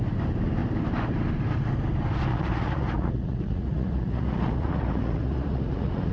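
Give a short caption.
Motorcycle engine running steadily while riding, heard from the rider's seat as a low, even drone.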